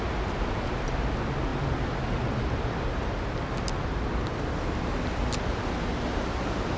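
Steady wind noise on the microphone over the rush of a swollen creek, with a couple of faint clicks about three and a half and five and a half seconds in.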